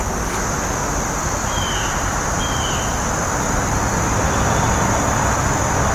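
Outdoor ambience: steady wind rumble on the microphone under a steady high insect drone, with three short, falling bird chirps, two close together early on and one near the end.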